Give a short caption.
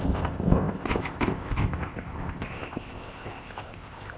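Water lapping and rippling against a kayak hull.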